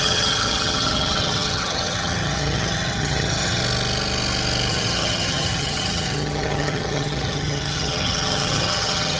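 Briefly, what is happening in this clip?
Scroll saw running steadily, its blade sawing up and down through a wooden board as script lettering is cut. A steady machine hum with a fast, even chatter.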